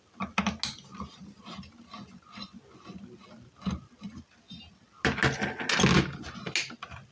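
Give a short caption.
Small clicks, taps and scrapes of hands handling a home theatre subwoofer amplifier board and its aluminium heat sink while the amplifier IC is being removed, with a few louder knocks.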